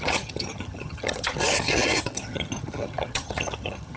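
Close-miked slurping and wet chewing of spicy instant fried noodles, with a longer slurp in the middle and a few sharp clicks of a fork.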